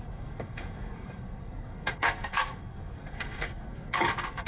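Clinks and clatters of metal food bowls and cans being handled, in two short clusters about two seconds in and about four seconds in.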